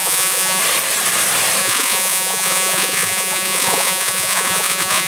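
Raw mutton pieces sizzling loudly in hot oil in an aluminium pressure cooker as they are stirred with a wooden spatula. The steady hiss jumps up sharply at the start and is the water in the freshly washed meat frying off.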